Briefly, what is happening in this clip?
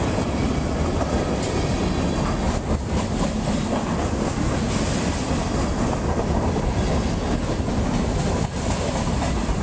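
Freight train cars (boxcars and covered hoppers) rolling past close by: a steady loud rumble of wheels on rail with repeated clicks as the wheels pass.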